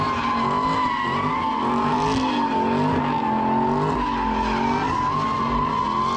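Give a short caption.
A car's rear tyres spinning and sliding, giving one long continuous tyre squeal, with the engine revving up and down in a repeating pattern underneath.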